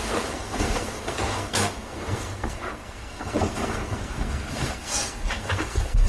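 Clothing rustling and light knocks as a jacket is taken off and hung on a hallway coat hook, with a sharp click about two seconds in and a low thump near the end.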